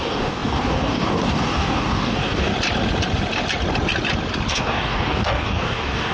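1951 Oliver 77 tractor's six-cylinder engine running steadily through its muffler while driving, with a handful of sharp clicks and rattles in the middle.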